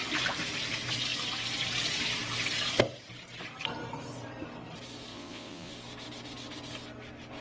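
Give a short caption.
Kitchen tap running into the sink while a white ceramic mixing bowl is rinsed and handled.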